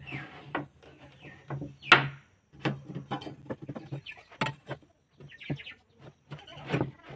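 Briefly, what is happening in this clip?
Timber and hand tools being handled on a wooden bench: scattered knocks and taps of boards, a tape measure and a speed square as lengths are measured and marked.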